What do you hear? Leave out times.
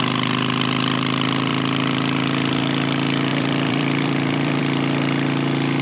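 Motorcycle engine running steadily on the road.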